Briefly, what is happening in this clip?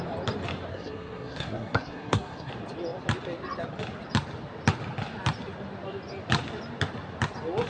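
Basketballs bouncing on a hard court, many sharp bounces at irregular intervals, with people talking in the background.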